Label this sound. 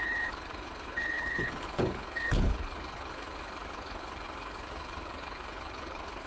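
reversing alarm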